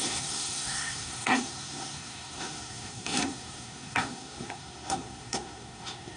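Metal spoon stirring and scraping a frying tomato-onion masala in a metal pan, with several sharp clinks of the spoon against the pan over a faint sizzle.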